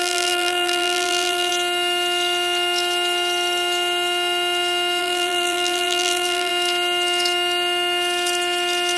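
A steady, unchanging tone with even overtones, like a held drone, over a faint hiss. It cuts off suddenly just after the end.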